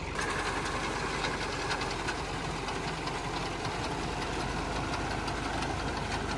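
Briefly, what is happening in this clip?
Fiat 480 tractor's three-cylinder diesel engine running steadily while its front-mounted reaper cuts wheat.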